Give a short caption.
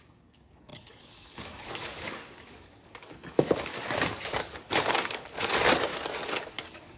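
Brown kraft packing paper crumpling and crinkling as it is handled, in irregular bursts.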